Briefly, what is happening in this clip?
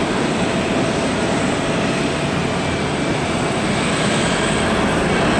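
Boeing 777-200ER jet engines during the landing rollout.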